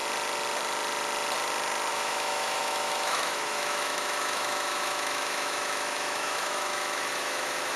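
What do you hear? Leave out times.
Mamod SE3 superheated twin-cylinder toy steam engine running steadily on live steam.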